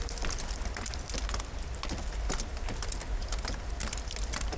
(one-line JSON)
{"title": "Cour du Bas - ça goutte", "date": "2013-02-17 11:48:00", "description": "Au matin sous le soleil, la neige fond et libère ses gouttes.", "latitude": "47.96", "longitude": "6.83", "altitude": "498", "timezone": "Europe/Paris"}